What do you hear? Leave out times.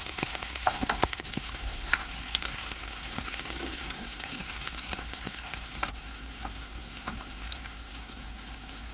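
Chopped onion, garlic and ginger sizzling in hot oil in a nonstick pan while a spatula stirs them, with scattered light taps of the spatula on the pan. The sizzle slowly fades.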